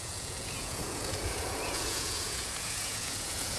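Bife de chorizo steaks sizzling steadily on a hot flat-top griddle.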